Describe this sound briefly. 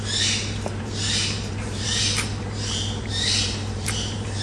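A baby macaque sucking milk from a bottle's teat.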